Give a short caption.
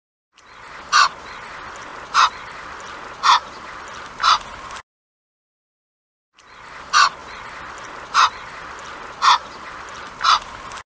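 Egyptian goose calling.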